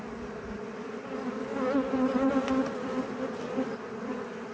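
Honeybees buzzing around an opened hive: a steady hum that grows louder and wavers in pitch for a couple of seconds in the middle.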